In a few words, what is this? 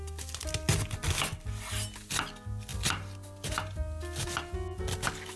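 knife chopping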